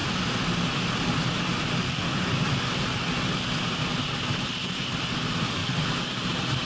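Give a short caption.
Motorcycle engine running steadily at cruising speed, with wind rushing over the microphone of a camera mounted on the bike.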